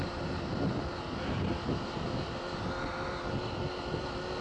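Sport motorcycle engine running at a steady cruising speed, a constant hum, under wind and road noise.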